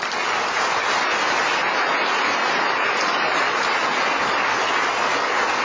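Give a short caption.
Large audience applauding.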